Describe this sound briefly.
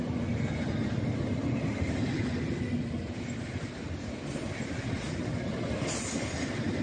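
Double-stack intermodal container train rolling past at speed: a steady, loud rumble of steel wheels on rail, with a faint high ringing tone and a few sharp clicks as wheels cross rail joints.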